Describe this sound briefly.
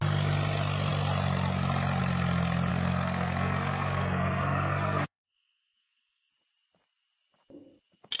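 An engine running.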